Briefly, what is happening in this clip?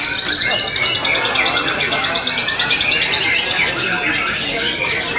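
Many caged white-rumped shamas (murai batu) singing at once: a dense, unbroken chorus of rapid trills and whistles.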